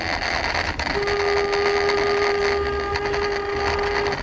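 A car horn is held for about three seconds, then given a short second honk near the end, over steady road and engine noise inside the car.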